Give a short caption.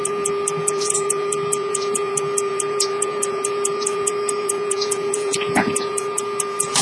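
An antique English verge pocket watch movement ticking fast and evenly, with a steady hum underneath.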